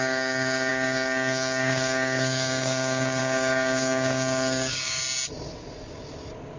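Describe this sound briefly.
TIG welding arc on an aluminium intercooler end tank.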